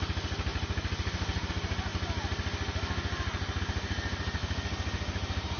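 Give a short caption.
Sawmill drive engine running steadily with a rapid, even low beat, turning the saw's belt and pulley.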